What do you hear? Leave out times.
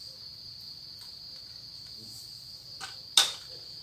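Insects trilling steadily in one unbroken high-pitched drone, with a few short sharp clicks.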